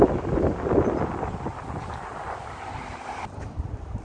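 Wind buffeting the microphone, an uneven low rumble with faint street noise under it, easing off and then dropping away suddenly near the end.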